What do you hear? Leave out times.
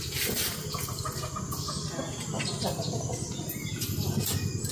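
A few sharp clicks and knocks from hand work, with cord and a blade being handled while a plastic poultry feeder is hung up.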